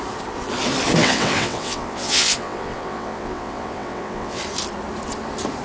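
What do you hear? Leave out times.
Handling noise.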